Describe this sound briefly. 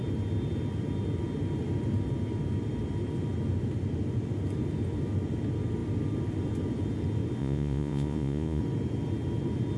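Cabin drone of an ATR 72-600's twin Pratt & Whitney PW127 turboprop engines and propellers in flight, heard from inside the passenger cabin. It is a steady, deep rumble with faint, even whining tones above it.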